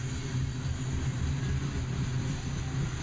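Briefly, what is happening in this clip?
Loaded coal hopper cars of a freight train rolling past, their steel wheels making a steady rumble on the rails.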